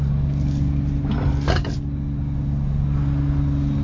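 Truck engine idling steadily, with a brief clatter ending in a thump about one and a half seconds in.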